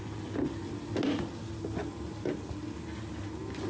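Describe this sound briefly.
Hard plastic parts of a booster high chair knocking and clattering as the plastic tray is handled and taken off the seat: a handful of short knocks.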